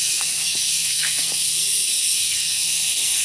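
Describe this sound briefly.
A steady high hiss, with scattered light snaps and rustles of Malabar spinach vines as they are pulled up by hand.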